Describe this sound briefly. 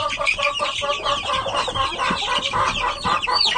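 A brooder flock of four-week-old chicks peeping continuously in a dense chorus of high peeps, with lower, pulsed calls rising out of it now and then.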